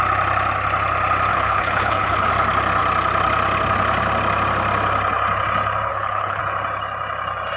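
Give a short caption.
Swaraj 735's three-cylinder diesel engine running steadily under load as the tractor pulls a tine cultivator through tilled soil.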